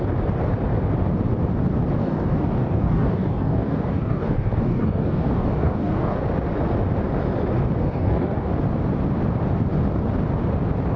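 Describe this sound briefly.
Steady rush of wind over a vehicle-mounted GoPro's microphone, mixed with road and tyre noise at driving speed, loud and even throughout.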